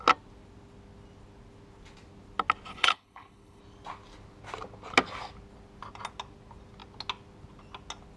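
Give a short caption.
Small metallic clicks and clinks of hand tools and engine parts being handled, coming in a few short clusters over a steady low hum.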